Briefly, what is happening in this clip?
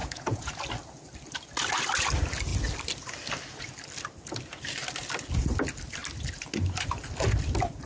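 Nylon gill net being hauled by hand into a small outrigger boat and fish picked from it: irregular rustles and knocks. Wind rumbles on the microphone at times.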